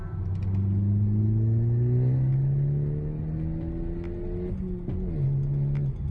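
Car engine accelerating, its pitch rising steadily, then dropping sharply about four and a half seconds in and holding steady.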